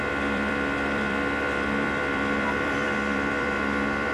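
Cabin noise inside an Airbus A319 climbing after takeoff: the steady drone of the jet engines and rushing air, with several steady humming and whining tones held throughout.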